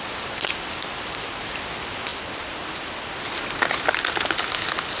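Coarse salt sprinkled by hand over sliced pork steak, the grains ticking onto the meat and the wooden cutting board: one sharp click about half a second in, then a scatter of small ticks near the end.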